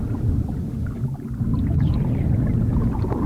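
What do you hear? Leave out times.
Low, steady underwater water rumble with slow, washing swells.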